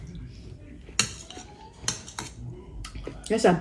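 A metal spoon clinks against a ceramic bowl about five times, sharp and short, as it scoops up soup. A voice begins shortly before the end.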